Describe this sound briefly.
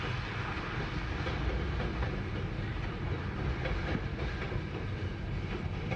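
Freight train of tank cars rolling across a railway bridge: a steady rumble of car wheels on the rails, holding at an even level.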